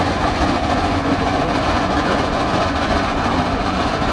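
Two geared steam locomotives working hard, their exhausts a steady, continuous chuffing.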